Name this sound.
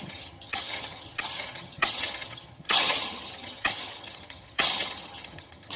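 hammer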